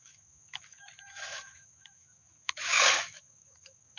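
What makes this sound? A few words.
RC car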